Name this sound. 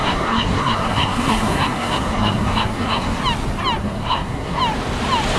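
ocean surf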